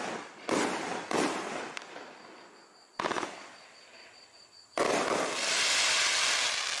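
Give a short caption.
Winda Fireworks Goldzilla Thrilla 500-gram, 20-shot cake firing.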